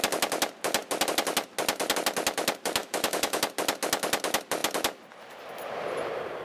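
AR-15 rifle with a flash suppressor fired in a rapid string of about two dozen shots over five seconds, then stopping. A rushing noise swells and fades afterwards.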